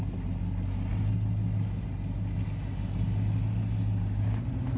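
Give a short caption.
Pickup truck engine pulling steadily under load in four-wheel-drive low while towing a stuck truck out of the mud, heard from inside the cab.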